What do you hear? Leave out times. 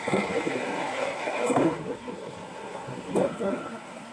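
Seibu 2000 series electric train running, heard from inside the car: steady whines from the traction motors and gears at several pitches, with rail-joint clicks.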